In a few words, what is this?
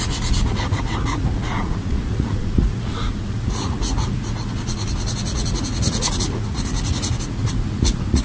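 marker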